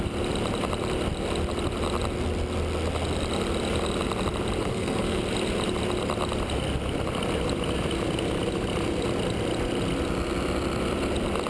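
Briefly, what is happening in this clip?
Honda Cadet kart's single-cylinder four-stroke engine running at racing speed on track. Its pitch climbs and drops repeatedly as the kart accelerates and eases off, over a steady rushing noise.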